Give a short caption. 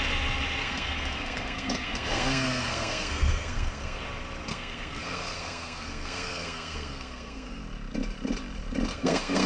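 Yamaha YZ125's two-stroke single-cylinder engine under way.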